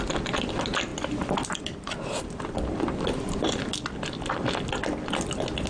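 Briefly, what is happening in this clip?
Close-up chewing of braised pig tail: a steady run of wet clicks and crackles from the mouth, with no pause.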